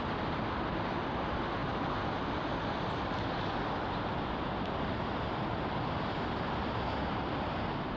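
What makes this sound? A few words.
outdoor ambience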